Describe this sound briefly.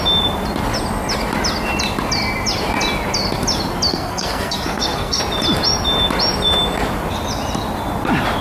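Tennis balls struck by rackets in a rally.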